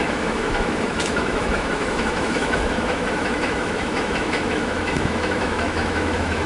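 Steady whirring background noise with a low hum, like a room fan or air conditioner, and two faint clicks, about half a second in and again about four and a half seconds in.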